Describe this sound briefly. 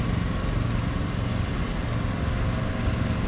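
Engines running steadily: a heavy-duty work pickup towing a trailer-mounted machine rolls slowly past, with a continuous low rumble and no distinct events.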